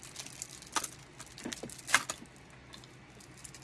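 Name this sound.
wood carving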